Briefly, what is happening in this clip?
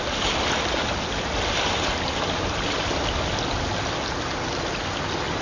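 Steady rushing of lake water, with a few brief splashes.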